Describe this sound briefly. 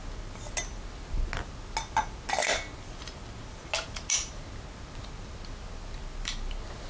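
Airsoft grenade-launcher pistol being handled: scattered light clicks and clacks of its mechanism.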